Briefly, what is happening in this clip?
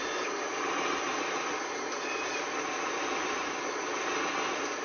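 Radio-controlled model bulldozer and truck running: a steady mechanical whirr from their motors and gearing, with a few faint clicks.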